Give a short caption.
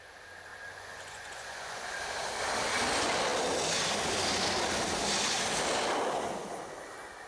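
Class 755 Stadler FLIRT bi-mode train approaching, passing close by at speed and fading away.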